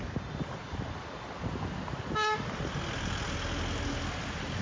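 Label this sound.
vehicle horn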